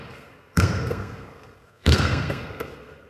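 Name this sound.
basketball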